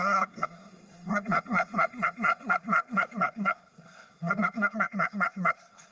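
Goose calling: quick runs of short honks, about four a second. There are a couple of calls near the start, then a long run of about ten, a shorter run, and a brief burst near the end.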